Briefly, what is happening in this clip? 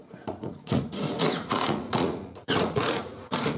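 Cordless drill-driver run in a string of short bursts, driving screws to fix wooden glue blocks under the stair treads.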